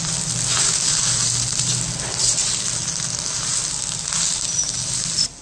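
Spiced potato stuffing frying in oil in an iron kadhai, a steady sizzling hiss with a metal slotted spoon scraping and stirring against the pan. The sound drops off sharply near the end.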